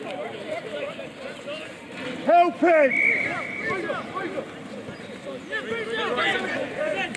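Shouts and calls from players and touchline spectators at a youth rugby match, with one louder shout about two and a half seconds in.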